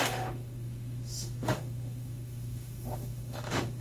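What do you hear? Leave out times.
A steady low hum with a few soft clicks and knocks scattered through it.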